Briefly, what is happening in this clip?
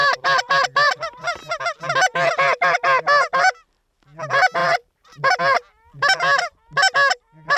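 Canada goose calling on hand-blown goose calls.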